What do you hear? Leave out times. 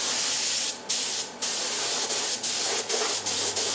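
Compressed-air paint spray gun spraying in long hissing bursts, with many short breaks between passes.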